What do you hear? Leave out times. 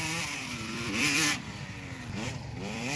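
Small kids' motocross bike engine revving up and down over and over.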